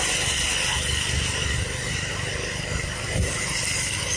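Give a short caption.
Outdoor forest ambience: a steady low rumble with faint high chirps, and a few sharp taps scattered through it.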